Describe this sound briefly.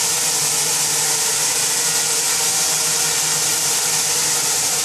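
Propellers of six small quadcopter drones flying together, a steady buzz of several overlapping tones with a strong hiss above it.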